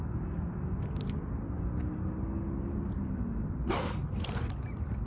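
Bottlenose dolphin surfacing and blowing: one sharp, loud exhale through the blowhole about three and a half seconds in, followed by a fainter breath about half a second later, over a steady low background noise.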